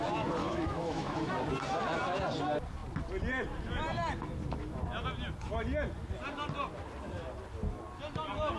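Short shouted calls from players on an outdoor football pitch during play, with a couple of sharp knocks of the ball being kicked.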